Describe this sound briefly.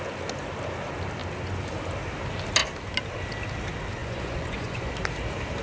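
Rain and wind.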